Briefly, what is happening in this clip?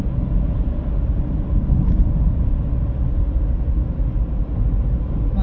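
Steady low rumble of a car driving at an even pace on a paved road, with engine and tyre noise heard from inside the cabin.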